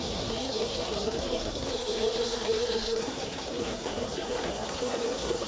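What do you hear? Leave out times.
Tap water running steadily, an even rushing hiss with a steady hum under it.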